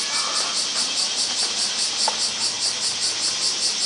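Cicadas singing in a steady, high-pitched chorus that pulses about six times a second.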